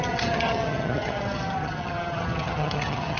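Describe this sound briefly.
A fire apparatus siren winding down, one long tone with its pitch falling slowly and steadily. A few sharp cracks are heard over it.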